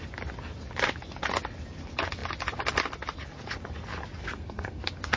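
A brown kraft-paper pouch crinkling and rustling as it is handled and opened: irregular short crackles throughout, over a steady low hum.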